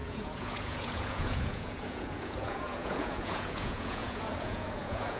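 Steady splashing and churning of pool water from a young swimmer's arm strokes and flipper-driven dolphin kick as she swims butterfly, with some wind rumble on the microphone.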